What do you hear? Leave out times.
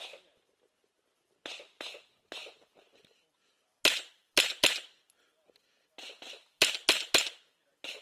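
Rifle shots from an AR-style carbine, fired in quick groups of two to four, about twenty in all, with short pauses between groups as the shooter moves from target to target.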